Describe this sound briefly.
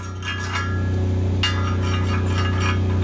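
A chipping hammer knocks slag off a fresh flux-cored (NR-305 Innershield) weld on a steel column splice.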